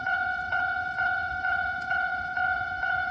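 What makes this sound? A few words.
crossing bell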